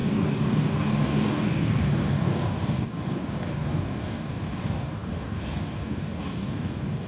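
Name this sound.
traffic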